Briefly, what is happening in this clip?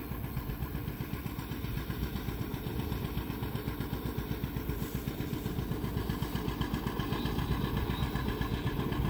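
John Deere 720 diesel tractor's two-cylinder engine running under load while pulling a hay rake, with an even pulsing beat. It grows steadily louder as the tractor comes close.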